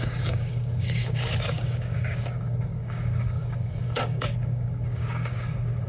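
Paper sticker-book pages rustling and scraping as they are handled, over a steady low hum, with two sharp clicks a fraction of a second apart about four seconds in.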